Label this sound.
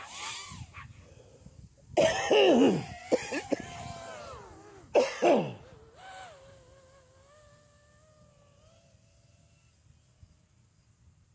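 dog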